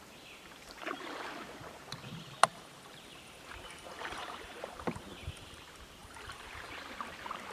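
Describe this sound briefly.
Soft splashes and drips of a kayak paddle in calm water, faint and irregular.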